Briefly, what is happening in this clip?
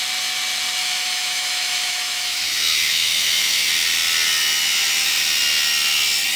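Angle grinder with a thin cutoff disc cutting a steel plate, shrieking steadily with a wavering whine as the disc bites.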